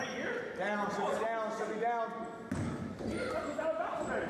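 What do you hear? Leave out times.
A basketball dribbled and bouncing on a hardwood gym floor during a youth game, under continual shouting from players and spectators, all echoing in a large hall.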